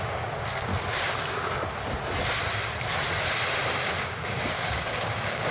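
Wind gusting on the microphone: a rushing noise that swells and fades every second or so over a low rumble.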